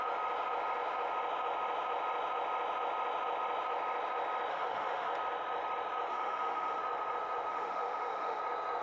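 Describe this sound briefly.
An MTH Premier O-gauge model of an SD45T-2 diesel locomotive running on track, giving a steady whir with a high hum. The sound mixes its motors and wheels with the diesel engine sound from its onboard sound system.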